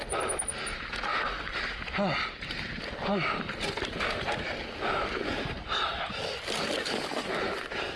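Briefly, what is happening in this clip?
Mountain bike running fast down a rough dirt trail: steady tyre, rattle and wind noise on the camera's mic, with the rider breathing hard in a regular rhythm.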